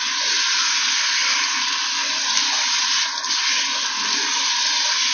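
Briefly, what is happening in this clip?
Handheld shower sprayer running steadily, water spraying onto wet hair and splashing into a salon shampoo basin as the hair is rinsed.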